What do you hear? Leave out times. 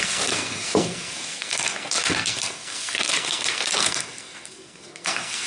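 Thin clear plastic carry bag crinkling and rustling in bursts as iced coffee cups are handled inside it and lifted out, with a few soft knocks of the plastic cups set down on a wooden desk.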